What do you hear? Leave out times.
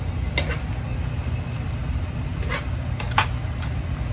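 Metal spoons clinking and scraping against a stainless steel sauté pan as a chunky tomato, pepper and steak sauce is stirred: short, irregular clinks, about ten of them, over a steady low hum.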